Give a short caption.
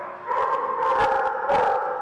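A group of small dogs barking and yapping almost without pause, loud, with many sharp yips over a constant din.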